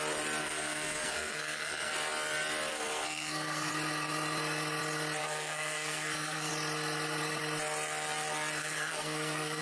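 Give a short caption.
A FANFER bench jointer running with a steady hum. Boards are fed by hand over its cutterhead, and each of several passes adds a rushing planing noise as the blades take wood off the surface.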